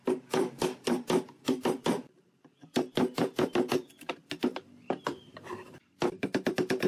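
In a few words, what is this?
miter saw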